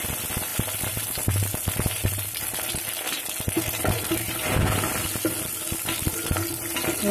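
Tempering of chana dal, mustard seeds and green leaves frying in hot oil in a pot: a steady sizzle with frequent sharp crackles, and a spoon stirring the mixture.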